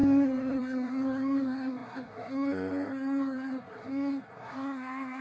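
Polaris 9R two-stroke snowmobile engine revving up and down over and over as the sled pulls wheelies through deep powder, growing fainter as it rides away.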